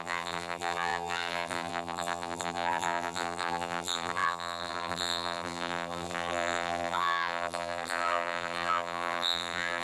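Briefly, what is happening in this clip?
Gym ambience in a large, echoing hall: many voices talking and calling at once, with basketballs bouncing on the hardwood court as short, sharp knocks scattered throughout.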